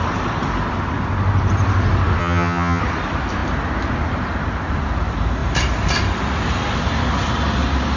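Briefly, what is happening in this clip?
Steady low background rumble with a couple of pairs of sharp clicks.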